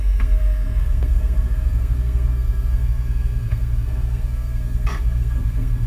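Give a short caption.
Peugeot 106 rally car's engine idling steadily, heard from inside the cabin as a loud low rumble.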